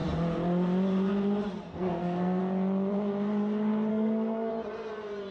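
Historic rally car's engine pulling hard, the revs climbing through one gear, a quick gearshift about one and a half seconds in, then climbing again in the next gear. Near the end the revs ease and the sound fades as the car goes away.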